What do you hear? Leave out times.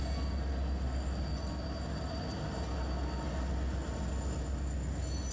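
HO scale model train running steadily along the layout track.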